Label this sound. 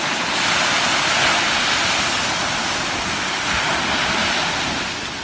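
surf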